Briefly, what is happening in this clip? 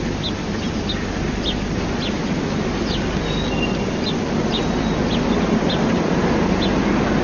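Small birds chirping.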